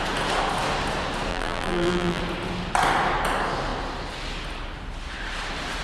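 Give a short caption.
Table tennis ball being hit back and forth in a rally, with short sharp ticks of ball on paddle and table at irregular intervals.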